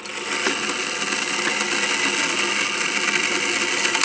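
The spring-wound gear mechanism of an original Zeno penny gum vending machine, whirring steadily as it runs through its vend cycle after a penny is dropped in. It starts a moment in and holds an even level, a sign that the mechanism operates correctly.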